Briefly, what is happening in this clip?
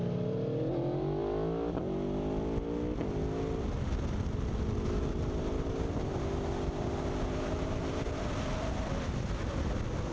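Aprilia Tuono V4 1100 RR's V4 engine, heard from on the bike with wind rush, accelerating hard through the gears.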